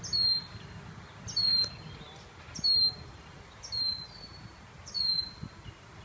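Red-winged blackbird repeating an alarm call at a hawk: a high whistled note that slides down and levels off, given about once a second, six times. This is the blackbird scolding the predator.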